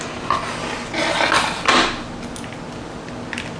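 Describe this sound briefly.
A black packaging tray and a coiled LED light strip being handled on a wooden table: rustling and light clatter.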